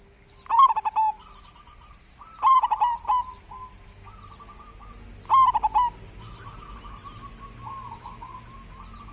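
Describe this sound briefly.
Zebra dove cooing.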